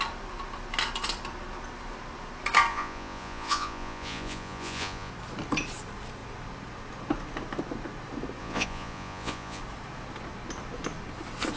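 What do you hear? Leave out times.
Hand tools clinking and knocking on the metal column of a milling machine as it is taken apart: scattered sharp metallic clicks and taps.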